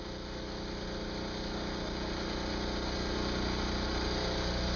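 A bus engine idling steadily, a low even hum with some street noise, growing gradually louder.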